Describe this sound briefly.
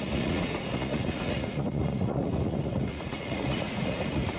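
Long container freight train rolling past, its wagon wheels clacking steadily over rail joints.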